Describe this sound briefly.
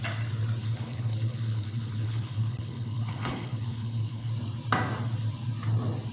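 Chicken kachoris deep-frying in hot oil in a kadhai.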